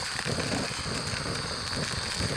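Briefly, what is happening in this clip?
Liquid hitting hot rendered steak fat in a small metal cup over a wood fire.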